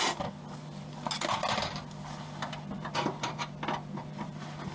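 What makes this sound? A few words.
hand tools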